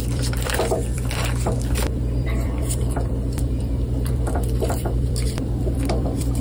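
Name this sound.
food handling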